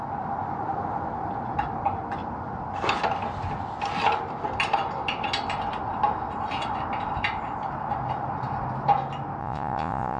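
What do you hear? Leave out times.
Irregular small metal clicks, taps and scrapes of an exhaust valve clip and spring being worked by hand onto the valve linkage under a BMW F30 340i, over a steady background hum.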